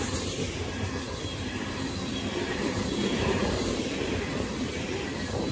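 Freight train's covered hopper and tank cars rolling past close by, a steady, loud rumble of steel wheels on rail.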